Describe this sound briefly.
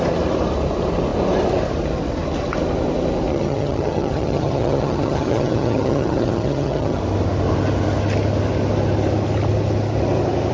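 Electric motors and gearboxes of RC scale crawler trucks whirring steadily as they drive through a shallow rocky stream, over a continuous rush of running water.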